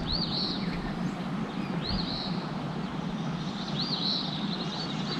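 A bird calling three times, about two seconds apart, each call a quick pair of high arched notes, over a steady background rush.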